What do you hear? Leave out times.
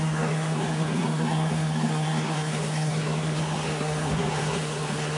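Outboard motor of a wooden river launch running at a steady cruising pitch, over a rush of wind and water.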